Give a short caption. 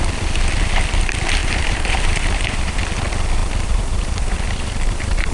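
Wind buffeting the microphone of a miniature MD80 camera: a steady low rumble with hiss, broken by a few sharp clicks.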